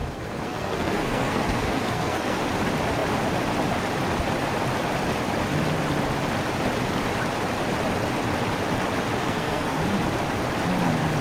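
Steady rushing noise of running water, growing a little louder a second or two in and then holding even.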